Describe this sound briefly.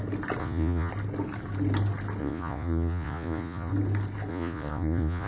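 Servis Superheat Model M Mk 16 washing machine agitating a hot wash.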